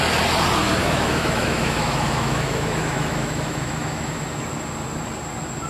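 A motor vehicle's engine rumble that swells about half a second in and then slowly fades, over a steady high-pitched insect buzz.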